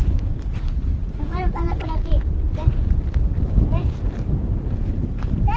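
Wind rumbling on the microphone, with a few short, high-pitched calls of distant voices, the loudest near the end.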